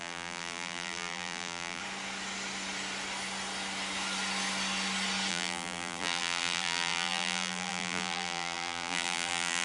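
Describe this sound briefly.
Loaded coal hopper wagons rolling slowly past on the rails: a steady hiss and rumble of wheels over a low steady hum.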